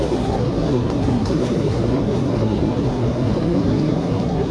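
Steady cabin noise of a jet airliner in flight: an even, deep rush of engine and airflow noise with no change.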